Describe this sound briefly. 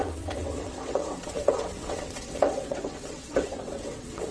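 Whole shallots, green chillies and curry leaves sizzling in hot oil while being stirred in a pan.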